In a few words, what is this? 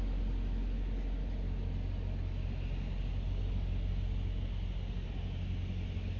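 diesel engine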